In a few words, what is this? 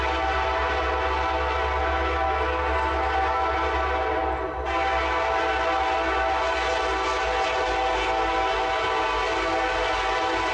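train horn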